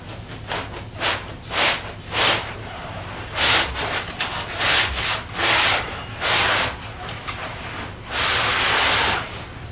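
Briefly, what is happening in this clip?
A run of short rubbing and scraping swishes, about a dozen, as a foam-packed floorstanding loudspeaker is worked and slid out of its plywood shipping crate. The foam drags against the crate walls.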